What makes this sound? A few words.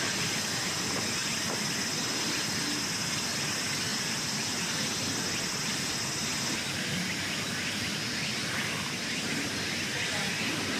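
insects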